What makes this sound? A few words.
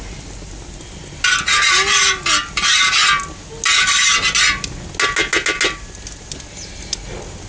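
frying pan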